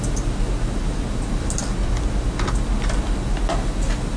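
A few scattered clicks from a computer mouse and keyboard, over a steady low hum.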